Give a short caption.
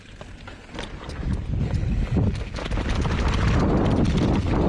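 Riding noise of a hardtail mountain bike descending a dirt singletrack: wind rushing over the camera microphone mixed with tyres rolling and rattling over dirt and leaves.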